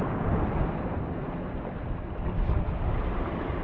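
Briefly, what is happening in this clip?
Sea waves washing and splashing against the boulders of a rock breakwater, with wind buffeting the microphone.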